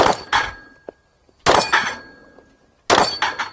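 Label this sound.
pistol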